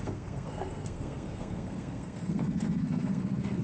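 A small engine idling, its low pulsing hum growing louder about two seconds in, with a few light clicks over it.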